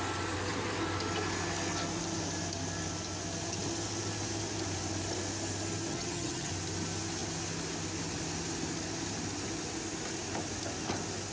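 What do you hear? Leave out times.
Diesel engines of a Caterpillar D5K crawler dozer and a Komatsu hydraulic excavator running steadily at work.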